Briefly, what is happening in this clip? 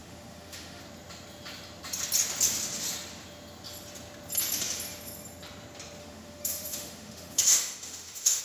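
Steady low hum in a large hall, broken by several short clanks and rattles of steel frame scaffolding as workers climb on it.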